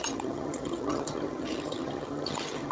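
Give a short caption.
Close-up eating sounds.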